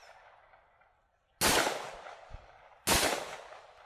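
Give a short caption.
Rifle shots.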